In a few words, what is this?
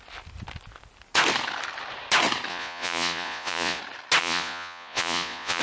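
shotgun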